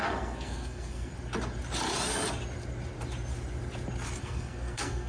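Tool noise at the outdoor AC unit's access panel while its tight screws are being worked out: a knock at the start, a short rasping burst about two seconds in, and a few light clicks.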